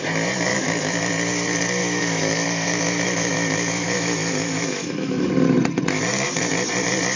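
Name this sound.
chainsaw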